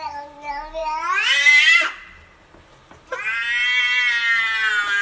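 Domestic cat yowling: one drawn-out call rising in pitch that breaks off about two seconds in, then after a short pause a second long, steady yowl.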